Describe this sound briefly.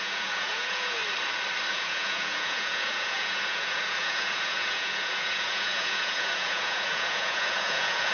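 Steam locomotive drifting into a station with a low rumble and clatter of wheels on rail.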